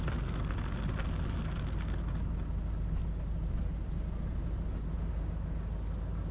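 Sailboat's inboard diesel engine running steadily, a deep even hum, with a few light clicks and rattles in the first couple of seconds.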